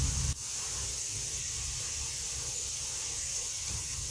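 Steady background hiss with no distinct events; a low rumble cuts off abruptly about half a second in.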